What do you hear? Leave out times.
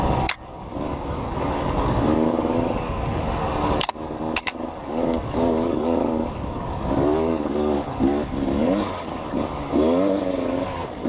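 Beta two-stroke enduro motorcycle engine revving up and falling back again and again as it rides a dirt trail. A few sharp knocks cut in along the way.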